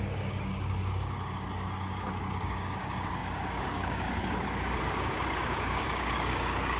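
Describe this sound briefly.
A Peterbilt 389's Cummins X15 diesel engine idling steadily.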